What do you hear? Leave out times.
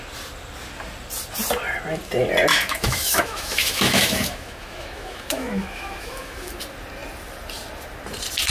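Scissors snipping through sheets of sublimation transfer paper.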